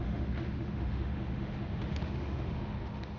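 Motor vehicle engine running nearby, a steady low rumble that fades away over the last second.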